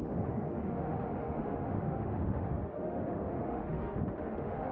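Steady loud rumble of wind buffeting the microphone, mixed with the scrape of a snowboard sliding over packed snow during a run downhill.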